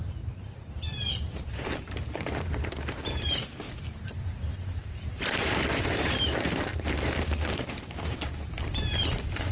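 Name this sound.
potting soil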